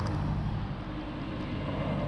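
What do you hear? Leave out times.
A motor vehicle's engine humming close by over a steady rush of wind and road noise.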